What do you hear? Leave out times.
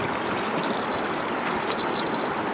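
Shallow river water flowing steadily past a microphone at the surface.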